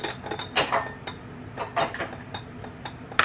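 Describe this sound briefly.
Cutlery and dishes clinking and scraping.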